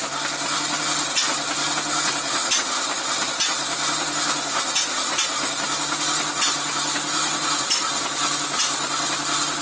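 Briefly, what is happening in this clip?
A 1913 IHC Famous 1 hp hit-and-miss engine running and belt-driving an 1880s Eagle ten-saw cotton gin. It makes a steady mechanical clatter.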